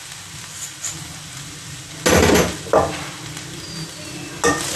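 Metal turner knocking and clattering against a steel cooking pan: a quick clatter a little over two seconds in, a single knock just after, and two more knocks near the end.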